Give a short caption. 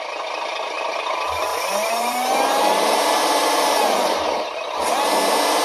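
RC truck sound module playing a simulated truck engine through its small speaker.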